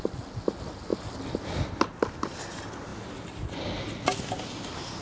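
A wooden stick worked in a plastic bucket, knocking about twice a second as it stirs, with a few sharper clicks around the middle.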